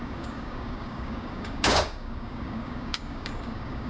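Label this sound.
revolver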